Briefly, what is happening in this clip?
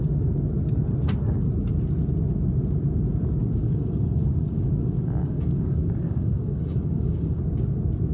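Steady low rumble of a vehicle in motion, with no change in level.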